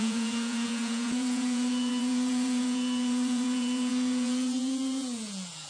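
Lathe motor starting up, running with a steady whine that steps slightly higher about a second in, then winding down and stopping near the end.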